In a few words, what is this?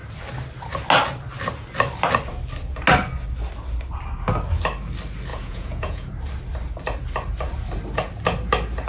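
knife chopping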